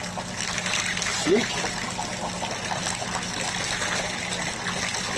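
A stream of urine pouring over a boat's side into the lake, splashing steadily on the water surface.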